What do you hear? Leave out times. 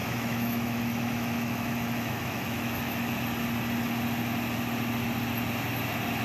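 John Deere 6620 combine running steadily while harvesting wheat: its diesel engine and threshing machinery give a constant drone with a steady hum.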